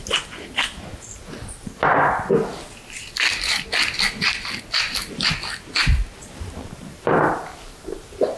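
Hand-held spice mill grinding pepper and salt: a run of short crunching twists, with a couple of longer grinds about one and a half seconds in and near the end.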